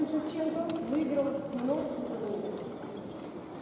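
A person's voice with drawn-out, wavering pitched sounds, fading out about halfway through.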